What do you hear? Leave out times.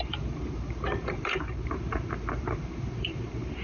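Light clicks, taps and scratches of small glass jars being handled while pieces of dried eggshell are picked out.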